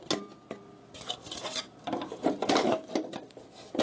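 Plastic cover panel of a Datamax-O'Neil I-Class Mark II label printer being fitted against the printer's metal frame: a series of clicks and knocks with rubbing and rattling in the middle, and a sharp click near the end as it snaps into place.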